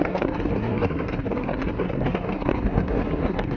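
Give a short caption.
A 22-foot Hydra-Sports boat running at speed: the outboard engine's steady hum over rushing water.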